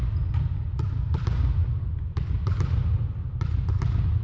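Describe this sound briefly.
Volleyballs being struck and bouncing on a hardwood gym floor: a dozen or more sharp hits at irregular intervals, each echoing through the large hall, over a steady low rumble.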